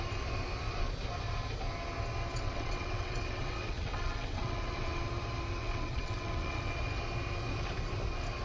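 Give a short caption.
Golf cart driving slowly: a steady low rumble with several whining tones that slowly drift in pitch as the speed changes.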